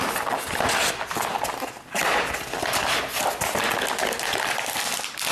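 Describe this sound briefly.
Cardboard box, foam insert and plastic wrapping being handled in an unboxing.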